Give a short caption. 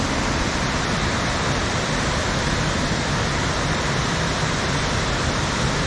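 Waterfall: a steady, loud rush of falling water with no change throughout.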